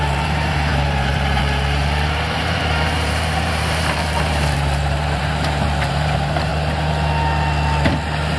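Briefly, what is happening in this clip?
Bobcat 864 track skid steer's 73 hp diesel engine running steadily while the machine digs into a dirt pile and drives off, its engine note shifting up and down several times as it works.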